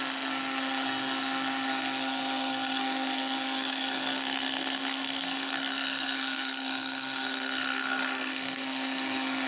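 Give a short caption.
Parkside PADM 1250 planer-thicknesser running while a board is fed across its jointer cutterhead: a loud, steady machine whine with planing noise.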